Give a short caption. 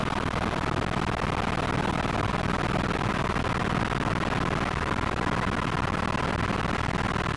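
Helicopter in flight heard from inside the cabin: a steady, unchanging drone of engine and rotors.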